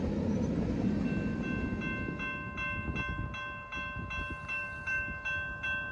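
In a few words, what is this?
crossing bell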